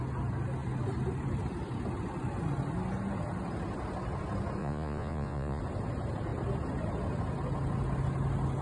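Diesel engine of a garbage truck idling, its pitch rising for about two seconds from roughly three seconds in before settling back, over a steady wash of street traffic.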